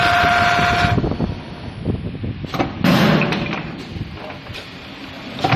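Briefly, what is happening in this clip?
Automatic wood handle sanding machine working in cycles.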